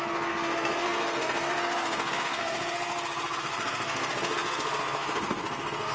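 Lobster boat's engine running steadily with a fast, even chugging pulse. A steady whine rides over it for the first half and fades out about three seconds in.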